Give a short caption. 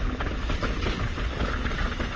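Mountain bike, a 2021 Trek Slash 7, riding fast down rough singletrack: tyre noise on dirt and rock with a constant run of small clatters and knocks from the bike over the bumps, and wind rumbling on the helmet camera's microphone.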